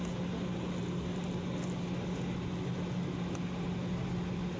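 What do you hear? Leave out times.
Steady cabin noise inside an Airbus A319 taxiing, with its jet engines at idle and a constant low drone.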